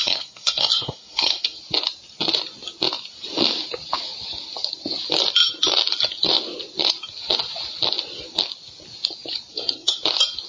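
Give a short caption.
Close-miked crunching as frozen passionfruit and ice are bitten and chewed, in irregular crackling bites.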